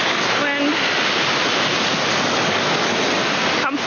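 Waves breaking and washing up a sandy beach, a steady rushing noise, with some wind on the microphone mixed in.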